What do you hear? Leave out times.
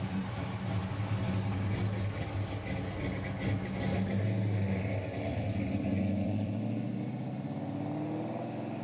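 Classic muscle car engines revving and accelerating hard. A first-generation Chevrolet Camaro's engine runs loud and steady.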